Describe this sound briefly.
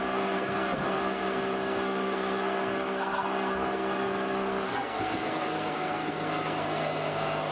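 Mercury outboard motor on a ski boat running steadily at towing speed, with water and wind noise.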